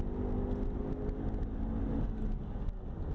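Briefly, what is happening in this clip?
McLaren 12C's twin-turbo V8 heard from inside the cabin at track speed.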